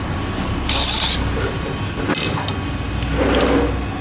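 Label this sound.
bow and arrows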